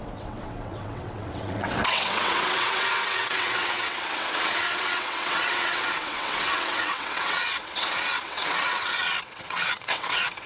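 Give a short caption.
Angle grinder with an abrasive disc grinding a steel axe head.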